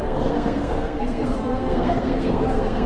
Quartier des Bruyères, Ottignies-Louvain-la-Neuve, Belgique - Corridor discussions
In the wide hall of the criminology school, people are discussing.